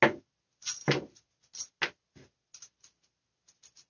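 Small metal parts and tools handled and set down on a tabletop during hand assembly: a series of short knocks and clicks. The two loudest come near the start and about a second in, followed by lighter ticks.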